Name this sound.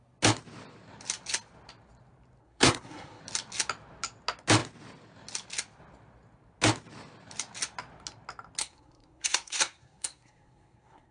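shotgun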